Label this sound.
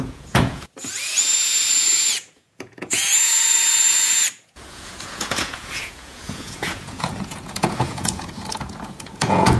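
drill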